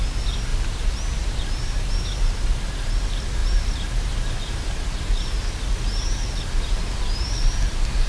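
Small birds chirping repeatedly in short, high, arched notes, over a low rumble.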